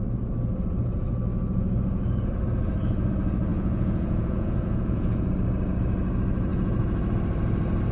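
Interior sound of a JR East 211 series 3000 electric multiple unit: a steady low rumble from the train, with faint higher steady tones growing stronger in the last few seconds.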